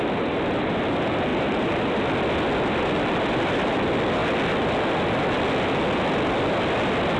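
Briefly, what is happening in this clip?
Loud, steady rush of wind over the microphone of a camera riding on a Multiplex Cularis RC glider in flight.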